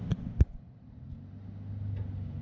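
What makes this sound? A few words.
4WD engine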